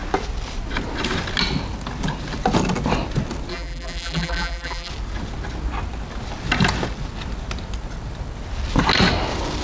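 Scattered light clicks, taps and rustles of hands working the old timing belt off the upper sprockets of a Renault 1.5 dCi diesel engine, with one sharp knock about nine seconds in.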